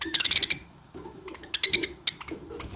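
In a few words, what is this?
budgerigar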